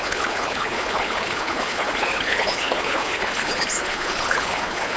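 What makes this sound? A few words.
stream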